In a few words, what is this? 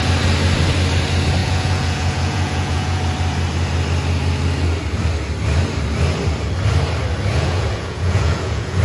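car engine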